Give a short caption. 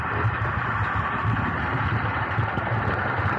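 Steady din of motor traffic on a busy road, with a low engine rumble underneath, captured on a poor, noisy recording.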